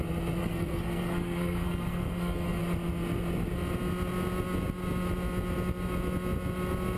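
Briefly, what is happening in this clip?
Motorcycle engine running at road speed under a steady rush of wind.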